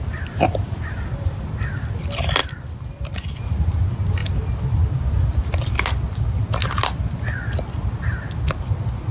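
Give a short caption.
Sulcata tortoise biting into and chewing raw baby carrots: a string of sharp, irregular crunches and snaps, clustered in a few bursts with quieter chewing between.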